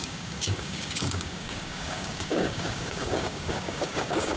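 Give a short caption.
Metal pliers jangling and clicking against a fishing hook and line while a hooked turtle is unhooked on a plastic kayak deck, with sharp knocks.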